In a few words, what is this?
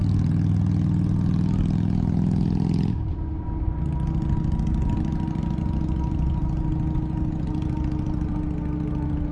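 motorcycle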